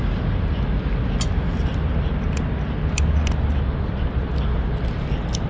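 A cat crunching dry kibble: a few sharp, crisp crunches spread through, over a steady low rumble.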